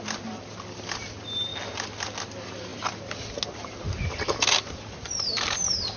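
Young elephants feeding on leafy branches: scattered sharp snaps and crackles of twigs and leaves being pulled and chewed, with a dull thump about three and a half seconds in. In the second half a bird calls four quick high whistles, each falling in pitch.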